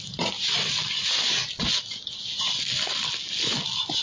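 Hands kneading and pressing maida dough in a steel plate: irregular soft rustling and scraping, with a few light knocks on the metal, the sharpest about two seconds in.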